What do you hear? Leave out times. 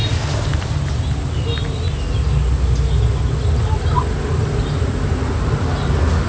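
A baby macaque cries.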